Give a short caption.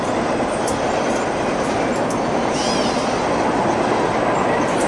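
Intermodal container freight train rolling past.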